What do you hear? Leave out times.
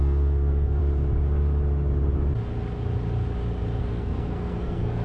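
Tohatsu 9.8 hp four-stroke outboard motor running under way.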